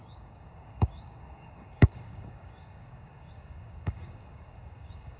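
A football being played on grass: a lighter thud about a second in, a hard strike about two seconds in, and a fainter thud near four seconds. Through it a bird gives short rising chirps over and over.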